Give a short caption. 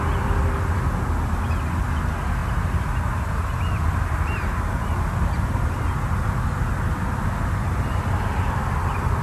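Waterbirds calling again and again.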